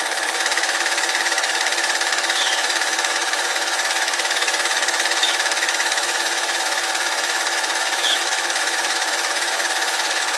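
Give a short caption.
Film projector running with a steady mechanical whirr.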